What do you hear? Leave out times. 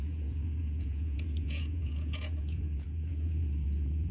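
A steady loud low rumble underneath, with scattered short crunchy clicks of fried frogs being chewed and pulled apart by hand.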